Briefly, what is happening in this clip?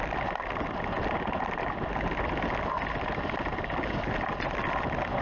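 Steady wind buffeting the microphone of a camera riding fast down a rough dirt track, with a continuous rumble from the ride over the ground.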